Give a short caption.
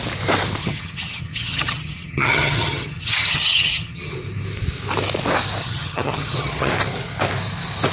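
Footsteps of a person walking over dry dirt and stubble at an unhurried pace.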